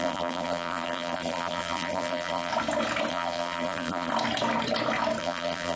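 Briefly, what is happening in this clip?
Water running from a wall tap and splashing over forearms and hands onto the tiled wall and floor, an even rush with small splashes.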